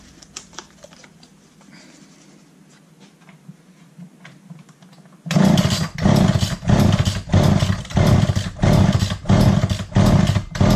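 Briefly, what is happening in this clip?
A few faint handling clicks.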